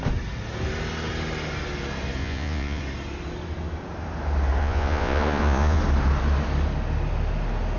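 A car door shuts about half a second in. A car's engine and tyres then run as it pulls away, with the rumble growing louder about halfway through as a car drives past.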